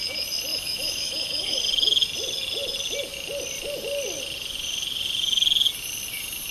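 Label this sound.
owl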